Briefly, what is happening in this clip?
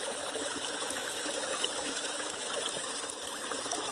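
Small rocky creek trickling, a steady water sound with no distinct splashes.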